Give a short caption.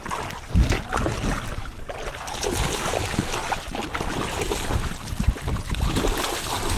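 Wind buffeting the microphone beside open water.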